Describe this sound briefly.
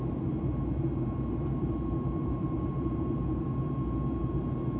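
Steady jet cabin noise inside a Boeing 737 MAX 9 climbing after takeoff: the drone of its CFM LEAP-1B engines and the rush of air past the fuselage, with a thin steady whine above it.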